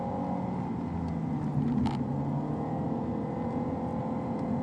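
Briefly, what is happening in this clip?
Volkswagen Lupo GTI's 1.6-litre four-cylinder engine heard from inside the cabin over steady road and tyre noise, its revs rising and falling as the car drives. A few short clicks or knocks along the way.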